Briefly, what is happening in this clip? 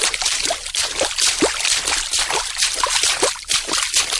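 Water splashing.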